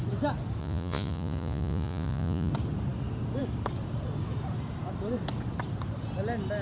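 A woven cane ball being kicked back and forth in play: about seven sharp knocks spaced irregularly, with faint voices calling between them over a steady low background rumble.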